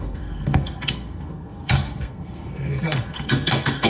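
A steel 5/8-inch hitch pin being pushed through a 2-inch trailer hitch receiver and the bike rack's shank to lock it down: scattered metal clicks and clinks, a sharper clink about two seconds in, and a quick run of rattling clicks near the end.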